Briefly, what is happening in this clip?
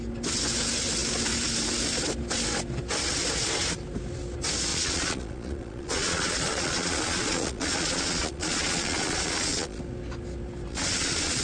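Sandblasting cabinet's blast nozzle firing abrasive onto rusted reel-mower parts.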